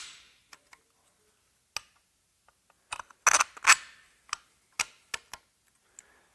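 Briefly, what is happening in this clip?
Carriage bolts being slid by hand into the holes of a splint sleeve and spacer blocks: a string of separate sharp clicks and taps.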